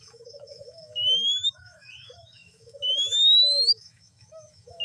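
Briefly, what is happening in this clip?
Male Oriental magpie-robin calling.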